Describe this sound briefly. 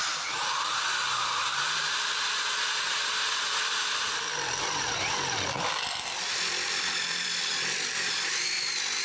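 KPT corded electric impact drill running and boring into wood and bamboo. The motor whine rises and falls in pitch as the trigger speed changes, across several short takes.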